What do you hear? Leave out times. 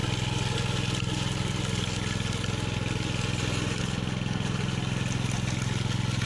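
Walk-behind power trowel's small gas engine running steadily while its steel blades smooth and finish the surface of freshly poured concrete.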